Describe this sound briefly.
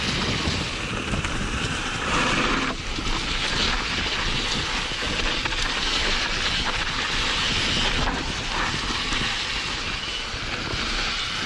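Mountain bike descending a dirt singletrack: wind buffeting the rider's camera microphone over tyre noise on dirt and frequent knocks and rattles from the bike over bumps.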